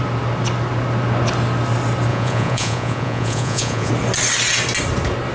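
A wooden yardstick handled on a steel work table: a few light taps and clicks, and a short scrape about four seconds in as the stick slides off the steel. A steady low hum runs underneath.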